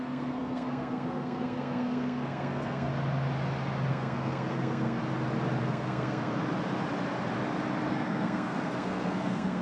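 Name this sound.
vehicle engine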